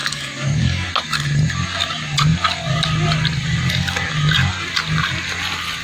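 Close mouth sounds of someone chewing crunchy grilled insects: a few scattered sharp crunches over a faint, low hum.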